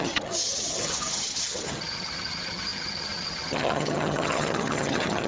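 Ground black-bean slurry pouring into a cloth straining bag over a basin, a steady rush that starts about two-thirds of the way in. Before it the sound changes abruptly a few times, with a steady high whine in the middle.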